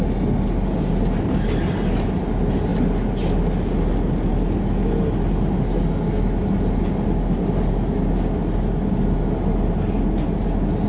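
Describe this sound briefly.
Class 158 diesel multiple unit 158816 running steadily, heard from inside the carriage: a constant engine and running drone with a few faint clicks.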